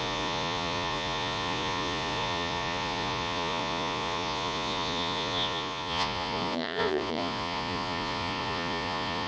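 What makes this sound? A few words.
ambient noise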